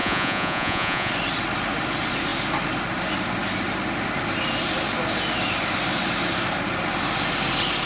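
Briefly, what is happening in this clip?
Lorry's diesel engine running steadily while its Palfinger loader crane works.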